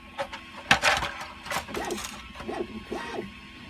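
Thin-walled 3D-printed PLA wing sections being handled and set down on a cutting mat: a sharp plastic clack about half a second in, then light scraping, and three short squeaks that rise and fall in the second half.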